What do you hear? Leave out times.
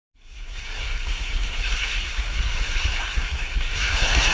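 Shallow sea water washing over a sandbar.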